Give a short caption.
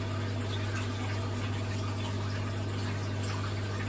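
1961 Hoover Keymatic 3224 washing machine running mid-cycle: a steady mains hum with water rushing and trickling in the tub.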